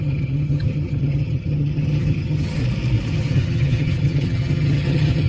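A car engine's steady low rumble heard inside the vehicle's cabin, growing somewhat louder midway.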